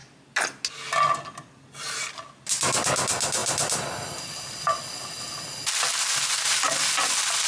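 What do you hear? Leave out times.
Cooking in a home kitchen.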